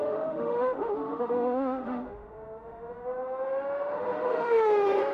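Formula One car's engine heard from the onboard camera at high revs: the note holds, drops and fades about two seconds in, then climbs steadily again, with a sharp change in pitch near the end.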